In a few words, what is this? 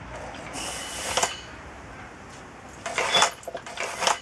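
air blower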